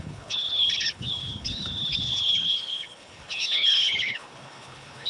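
Seagulls calling: several high, wavering calls, one of them long and drawn out a couple of seconds in, over a low rumble of surf or wind.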